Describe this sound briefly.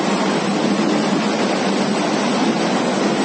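Steady machinery din of a running potato chips production line: an even, loud rushing noise with a faint high whine over it.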